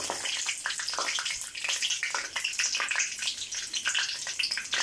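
Whole spices (cumin seeds, bay leaves, cinnamon, cardamom and cloves) sizzling in hot mustard oil in a kadai: a steady hiss with many small crackles and pops as the spices splutter in the tempering.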